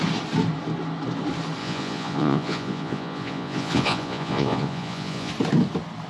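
A few short knocks and clunks from hands working in a boat's engine compartment, the loudest about five and a half seconds in, over a steady low hum.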